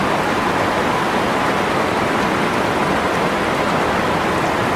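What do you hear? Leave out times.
Steady, even rushing noise with no breaks or distinct events, like rain on a roof.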